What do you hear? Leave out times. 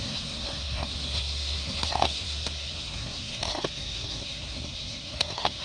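A cocker spaniel gnawing kernels off a cob of corn on the cob.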